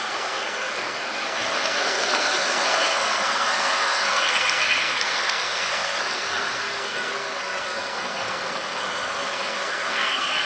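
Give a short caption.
Model trains running on their track.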